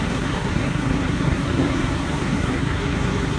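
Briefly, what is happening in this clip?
Riding lawn mower's small engine running steadily, close by.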